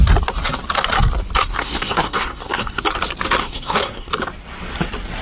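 A cat eating close to the microphone: rapid, irregular crunching and smacking clicks as it chews, thinning out over the last two seconds.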